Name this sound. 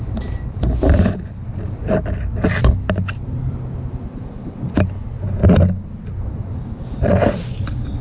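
metal bolt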